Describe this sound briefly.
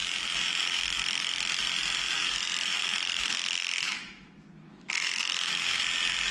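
Electric dog grooming clippers running steadily with a high-pitched buzz as they shave through a cocker spaniel's badly matted coat.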